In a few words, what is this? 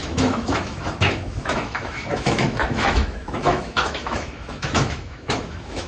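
footsteps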